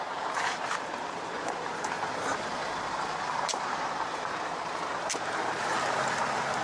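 Steel snow chain links clinking sharply a handful of times as the chain is worked on the van's wheel, over the hiss of road traffic that swells as a car goes by near the end.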